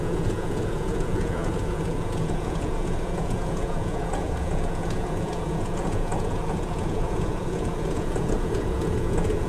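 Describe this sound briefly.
Stand mixer running steadily, its hook churning croissant dough around a stainless steel bowl. The dough is at the kneading stage where it comes together and starts to pull away from the sides of the bowl.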